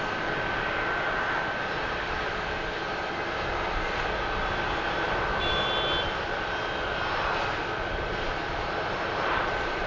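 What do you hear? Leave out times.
ANA Airbus A321 jet airliner's engines running steadily as it rolls out along the runway after landing, with a faint steady whine over the jet noise.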